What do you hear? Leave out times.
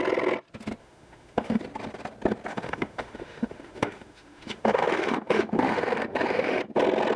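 Hand filing and sanding of the cut edge of a hole in a fiberglass door.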